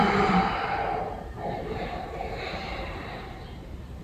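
A person's long, soft exhale, breathed out in time with a yoga movement, fading away over the first second or two.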